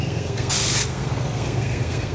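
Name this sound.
traffic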